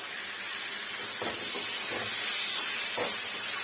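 Boiled potatoes and cabbage frying with a steady sizzle in hot oil and masala in a metal kadhai, with a slotted metal spoon scraping and knocking against the pan a few times from about one and a half seconds in.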